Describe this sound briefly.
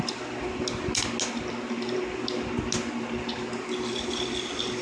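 Clicks and clatter of AAA batteries being fitted into a plastic toy train engine's battery compartment and handled, over a steady low hum.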